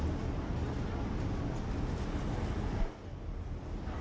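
Busy city street noise from avenue traffic, a steady rumble. A short thump about three seconds in, after which the noise drops for about a second.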